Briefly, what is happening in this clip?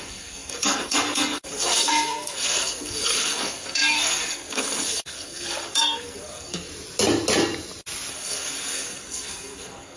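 Steel spoon stirring and scraping in an aluminium pot, knocking and clinking against the sides, over a light sizzle of peanuts, dal and spices frying in oil.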